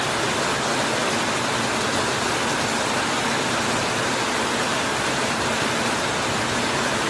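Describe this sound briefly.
Heavy rain falling steadily, a dense, even hiss with no breaks.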